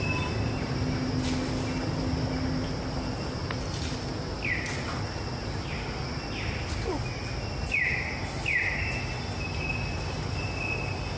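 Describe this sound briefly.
Forest ambience: a steady high-pitched insect drone, with short downward-sliding chirps. They come singly a few times.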